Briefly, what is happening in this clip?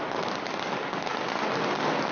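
Firecrackers going off in a rapid, continuous crackle, a dense stream of small pops.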